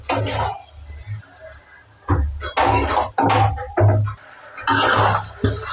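Metal spoon scraping and knocking against a metal wok as noodles are tossed and stirred: a couple of strokes at the start, then a quick run of scrapes in the middle.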